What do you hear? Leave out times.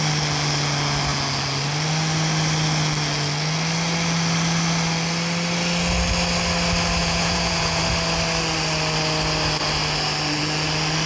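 Angle grinder with a sanding disc running against a steel knife blade: a steady motor hum whose pitch drops and recovers several times as the disc is pressed on and eased off the metal, over a faint grinding hiss.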